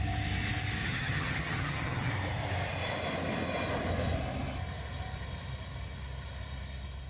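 JR Shikoku KiHa 54 diesel railcar passing close by: its diesel engine and wheels grow louder to a peak about three to four seconds in, then fade as it moves away. A level-crossing warning bell is ringing at the start.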